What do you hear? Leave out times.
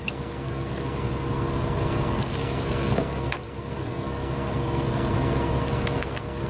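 Kitchen exhaust fan running loud, a steady rushing drone with a hum, over egg sizzling in a square tamagoyaki pan. A few sharp knocks of chopsticks against the pan.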